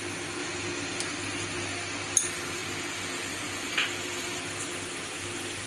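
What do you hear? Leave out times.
Water at a rolling boil in a large aluminium pot on a gas stove: a steady bubbling hiss over a steady low hum.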